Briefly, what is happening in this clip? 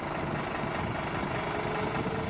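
A large engine or machinery running steadily: a constant mechanical drone with several held tones that do not change.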